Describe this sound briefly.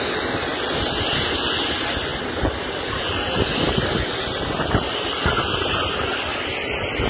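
Steady rushing noise with wind buffeting the microphone throughout.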